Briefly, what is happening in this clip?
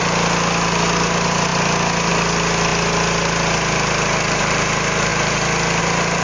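Homemade sawmill running under load as it saws a Bayur log lengthwise into planks: a steady engine drone with the noise of the blade cutting wood.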